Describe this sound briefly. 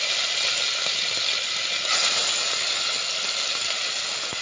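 Marinated hilsa fish pieces sizzling and frying in hot mustard oil in a steel pot as they are laid in one at a time.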